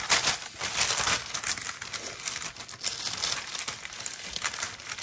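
Sheets of heat-press cover paper rustling and crinkling in irregular bursts as they are handled and leafed through, in a search for a sheet free of sublimation-ink residue.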